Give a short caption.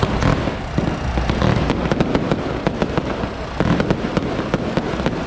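Firecrackers and fireworks going off in an unbroken barrage of sharp bangs and crackling.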